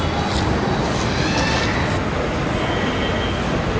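Steady outdoor street noise: a low, even rumble of traffic.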